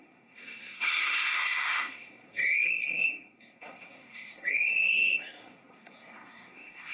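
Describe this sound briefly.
Male parrot whistling.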